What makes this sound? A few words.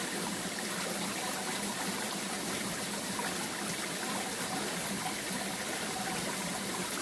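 stream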